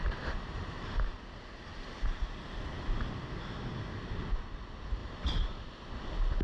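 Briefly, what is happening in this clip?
Breaking surf and whitewater washing up a sandy beach close by, with wind gusting on the microphone.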